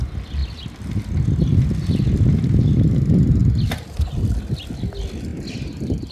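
Wind buffeting a phone's microphone and tyres rolling on pavement as a bicycle is ridden, an uneven rumble, with one sharp click about three and a half seconds in and birds chirping in the second half.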